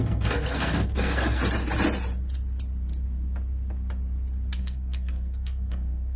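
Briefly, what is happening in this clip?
Metal clinks and clatter over a steady low hum.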